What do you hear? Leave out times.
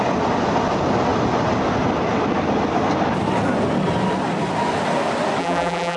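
Bernina Express train running, a steady rumble heard from inside the carriage.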